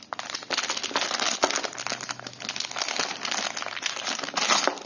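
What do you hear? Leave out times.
Clear plastic resealable packaging bag crinkling as hands pull it open.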